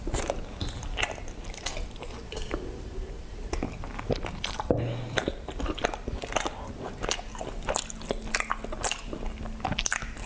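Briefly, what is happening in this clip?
Close-miked biting and chewing of a sesame-seed-crusted brown cake: many crisp, irregular crunches of the seeded crust between the teeth.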